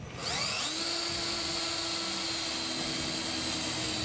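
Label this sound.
power drill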